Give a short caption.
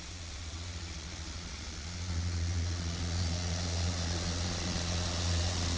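Roadside traffic passing.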